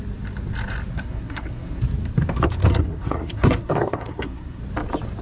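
A run of metallic clinks and knocks as heavy gear is handled and set down, over a steady low rumble.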